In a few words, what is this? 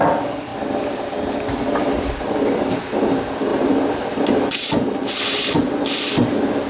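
steam safety valve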